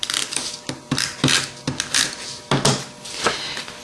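Short scrapes and clicks of paper crafting on a tabletop: a snail tape-runner being rolled along a strip of cardstock to lay adhesive, with paper being handled and two sharp clicks a little past two-thirds of the way through.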